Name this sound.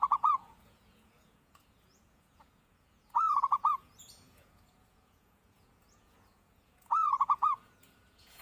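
zebra dove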